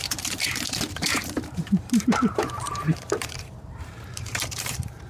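Irregular clicks, rustles and crinkles of an engine wiring harness in its plastic loom, with its connectors, being tugged free and handled.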